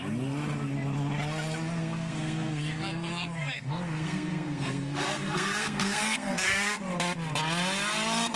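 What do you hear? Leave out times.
Racing car engines being driven hard on a dirt track, their pitch rising and falling again and again as the drivers work the throttle and shift gears.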